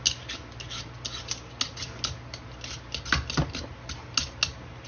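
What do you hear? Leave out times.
Vegetable peeler scraping strips of skin off a raw butternut squash.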